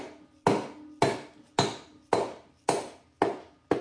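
Light hammer taps on a piston, eight evenly spaced taps about two a second, driving it through a piston ring compressor into a small engine's cylinder bore. Each tap is a short knock with a brief metallic ring.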